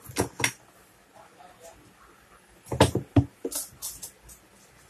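Angle grinder parts, the metal motor housing and gear head, knocked and set down on a wooden workbench: two knocks near the start, then a quick cluster of four or five louder knocks about three seconds in, followed by a few lighter clatters.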